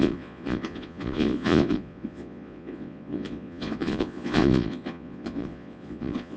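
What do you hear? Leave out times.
Cloth rustling, with irregular small clicks and a few sharper knocks, as hands fit and handle fabric on a stuffed rag doll.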